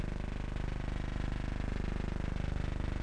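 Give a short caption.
Steady low hum and hiss of an old film soundtrack.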